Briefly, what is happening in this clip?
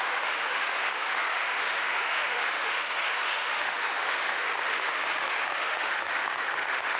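An audience applauding: dense, steady clapping from a roomful of people.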